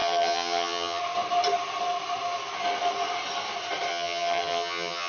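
Wood lathe running with a steady whine while a flat-bladed turning tool cuts into the spinning wood blank, the shavings scraping and hissing off the cut.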